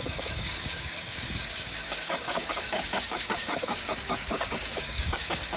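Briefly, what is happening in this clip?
Garden hose spray nozzle hissing steadily as its jet of water spatters on an iron weight plate and the wooden board under it.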